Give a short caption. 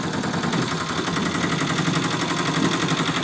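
Battery toy motors.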